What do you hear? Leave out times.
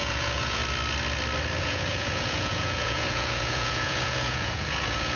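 ATV engine running hard at fairly steady high revs while its tyres spin, throwing dirt as it climbs a mound.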